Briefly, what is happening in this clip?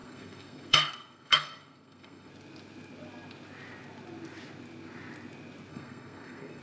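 Chopped raw banana pieces sizzling in a saucepan on a gas stove.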